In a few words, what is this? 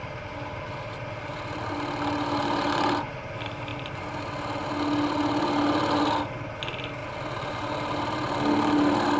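wood lathe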